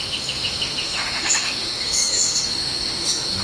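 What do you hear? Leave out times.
Outdoor nature ambience: a steady high-pitched insect drone with a fast, rapidly pulsing insect trill and scattered bird chirps.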